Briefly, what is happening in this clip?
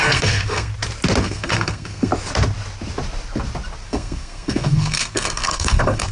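A hula hoop being spun and dropped, giving a string of irregular knocks and clattering thunks.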